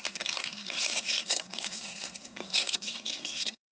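Small cardboard box being opened by hand, with the packaging rustling and crinkling in quick, irregular clicks and scrapes. It stops abruptly near the end.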